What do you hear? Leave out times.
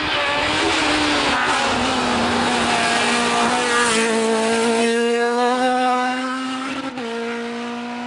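Rally cars driven flat out past spectators on a tarmac stage, engines revving hard, their pitch climbing through the gears and dropping on shifts and lifts several times.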